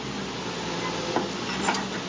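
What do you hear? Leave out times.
Caterpillar 320C excavator's diesel engine working under hydraulic load, its pitch stepping up and down repeatedly as the boom and bucket move. Scattered sharp cracks and clanks sound throughout.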